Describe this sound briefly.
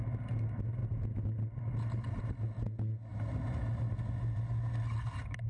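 Steady low wind rumble and road vibration picked up by a handlebar-mounted action camera on a bicycle riding on wet city streets.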